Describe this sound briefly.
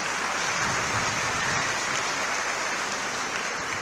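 Audience in a concert hall applauding.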